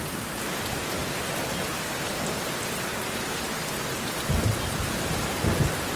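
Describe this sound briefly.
Heavy rain falling steadily.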